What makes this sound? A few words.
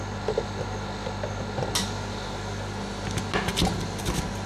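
wrapper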